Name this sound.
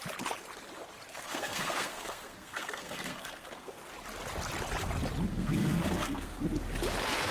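waves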